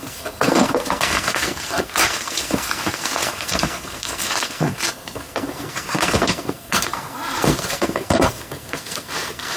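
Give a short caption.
Small cardboard blind boxes being handled and set down on a tabletop: irregular rustling and scraping of cardboard with several sharp knocks as boxes are put down.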